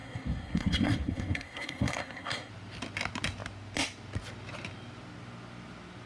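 Plastic DVD case and its disc being handled: a run of clicks and short rattles, with one sharp click about three and a half seconds in, then stillness.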